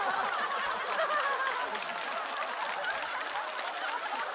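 Large studio audience laughing hard after a stand-up punchline, with clapping joining in as the laughter goes on.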